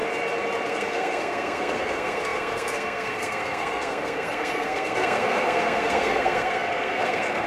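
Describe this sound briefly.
O gauge model freight train running steadily on three-rail track.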